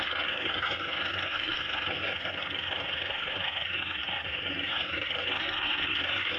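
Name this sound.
tractor engine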